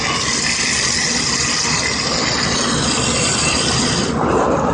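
Water running from a garden hose into a 30-gallon water bladder as it fills with ballast water: a faint steady hiss that shifts lower about four seconds in.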